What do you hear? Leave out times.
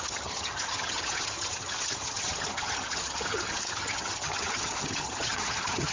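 Water trickling and splashing as a thin stream from a hose runs into a plastic stock-tank pool, with dogs wading and sloshing in the shallow water.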